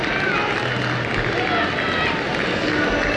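Crowd at an outdoor football ground: a steady murmur of many voices with scattered calls and shouts from the stand.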